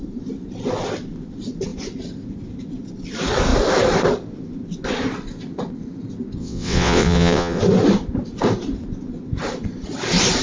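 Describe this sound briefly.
A plastic bag crinkling and fabric rustling as a dyed tapestry is pulled out and unfolded, in several bouts of rustling.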